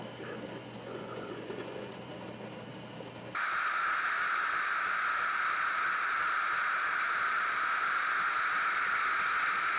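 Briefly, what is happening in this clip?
Saeco Royal OTC espresso machine running with a steady humming whir.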